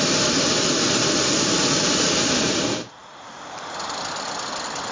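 Hot-air balloon's propane burner firing, heating the air in the envelope: a loud, steady roar that cuts off suddenly about three seconds in, leaving a fainter steady background noise.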